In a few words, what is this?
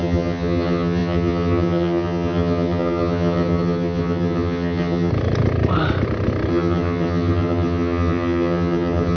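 dirt bike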